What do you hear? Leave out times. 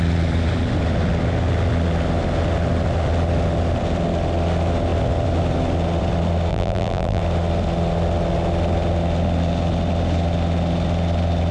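A Cessna 150's four-cylinder Continental O-200 engine and propeller running steadily at full takeoff power through the takeoff roll and liftoff, heard from outside the cabin under the wing.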